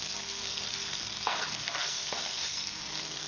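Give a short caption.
Chopped ground beef, onions and cheese sizzling on a hot flat-top griddle, with a metal spatula and fork scraping across the griddle surface a few times as the meat is scooped up.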